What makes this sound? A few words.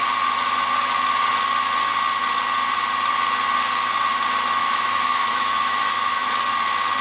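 milling machine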